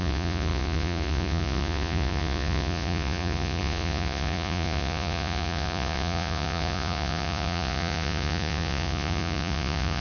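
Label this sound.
motorcycle engine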